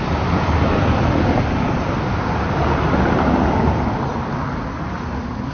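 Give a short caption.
A car driving past close by on the paved street.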